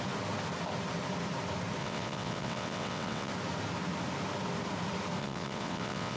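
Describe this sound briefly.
Steel mould plates of a hand-screw gasket press clinking and knocking against each other and the bench as they are handled, over a steady background hum.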